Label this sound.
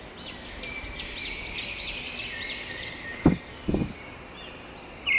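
bird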